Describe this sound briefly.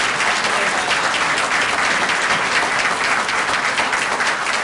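Audience applauding.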